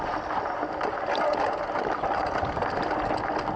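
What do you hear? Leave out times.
Mountain bike going fast down a dirt singletrack: a continuous rush of tyres over dirt and dry leaves with many sharp clicks and rattles from the bike over bumps.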